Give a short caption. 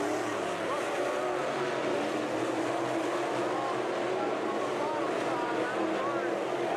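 A pack of IMCA SportMod dirt-track race cars at racing speed, their V8 engines running together, with the pitch rising and falling as they come off the turn and pass by.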